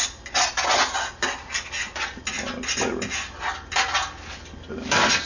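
A metal utensil clanking and scraping against a metal loaf pan and an enamel roasting pan as pieces of meat are shifted between them. It is an uneven run of short clinks and scrapes, with the longest and loudest about five seconds in.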